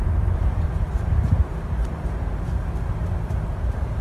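Steady low outdoor rumble, with a few faint soft taps of a hand patting down loose garden soil over sown seeds.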